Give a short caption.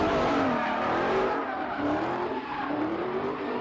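A car drifting, its tyres squealing in long wavering wails over the running engine.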